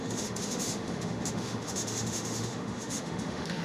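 Marker pen writing a short line of words on a board, a quiet run of irregular short strokes, over a faint steady low hum.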